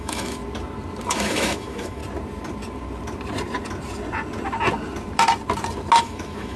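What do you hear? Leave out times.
Hard clinks and clicks with a few short scrapes as a sewing-machine motor's foot pedal and its small parts are handled on a bench.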